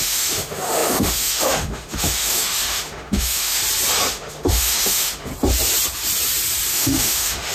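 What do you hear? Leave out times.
Felt blackboard eraser rubbed back and forth over peel-and-stick wallpaper to smooth it flat against the wall: a scratchy rubbing in irregular strokes with short breaks between, and now and then a light knock.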